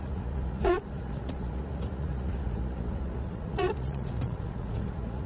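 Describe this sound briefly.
Steady low rumble of a car's engine and tyres on a snow-covered road, heard inside the cabin.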